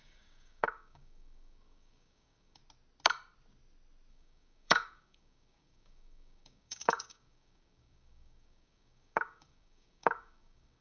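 Chess.com's on-screen move sounds: six short, sharp wooden clicks of pieces being placed, one or two seconds apart, as the last rapid moves of a blitz endgame are played.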